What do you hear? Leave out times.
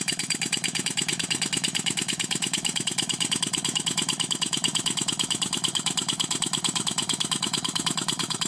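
A steady engine hum.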